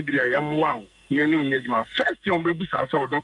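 Speech only: a person talking steadily in a radio broadcast, with no other sound standing out.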